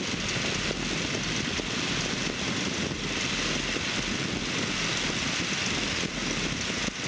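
Microlight aircraft's engine and propeller running steadily in level flight, heard from inside the cockpit.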